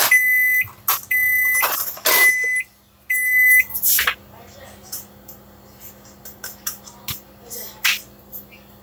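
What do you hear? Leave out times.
Microwave oven running with a steady low hum while dishes and utensils clatter and click.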